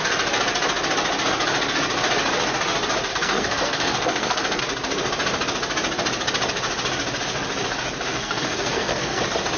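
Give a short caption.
Steam rack locomotive and its carriages of the Brienz Rothorn Bahn on the move.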